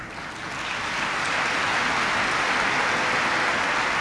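Audience applause that swells over about the first second and then holds steady.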